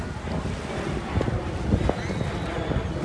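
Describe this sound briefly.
Wind buffeting the microphone in an irregular low rumble, over the wash of surf on the beach.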